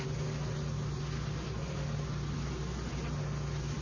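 Commercial pressure washer running steadily, its engine humming under the hiss of a rotary surface cleaner spraying water onto a concrete driveway.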